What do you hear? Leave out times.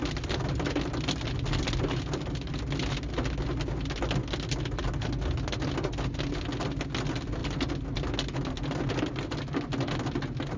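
Heavy rain hitting a car's windscreen and roof, heard from inside the moving car as a dense, steady patter over the low hum of the car on the wet road.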